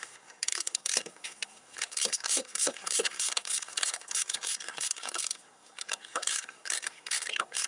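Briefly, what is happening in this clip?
Hand ratchet wrench clicking in quick back-and-forth strokes as a bolt on an engine-block bracket is turned.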